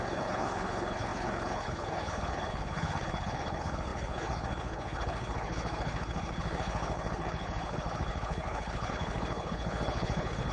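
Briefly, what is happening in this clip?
John Deere 170 lawn tractor engine running steadily.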